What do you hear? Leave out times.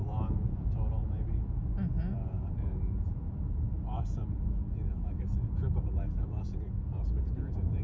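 Steady low road and engine rumble inside a moving car's cabin, with brief snatches of voice over it.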